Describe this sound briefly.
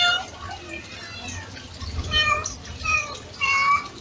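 Kittens mewing over and over in short, high calls one after another, a dozen or more in all.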